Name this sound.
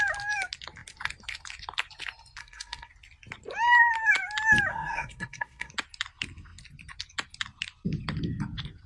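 cat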